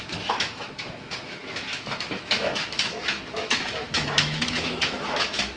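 Pet dogs moving about, with a run of irregular sharp clicks and scuffles and a brief low dog whine about four seconds in.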